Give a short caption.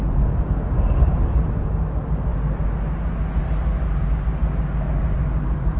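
A steady low mechanical hum and rumble.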